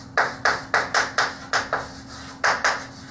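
Chalk writing on a blackboard: a quick run of short, sharp taps and clicks as the chalk strikes and drags across the board, about nine strokes with a short pause before the last two.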